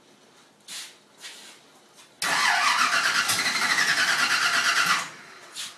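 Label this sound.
car engine starter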